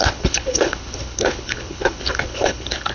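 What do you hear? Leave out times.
Close-miked chewing of raw spoon worm.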